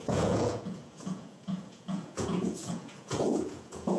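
A door shutting with a bang about a third of a second in, followed by softer knocks and shuffling.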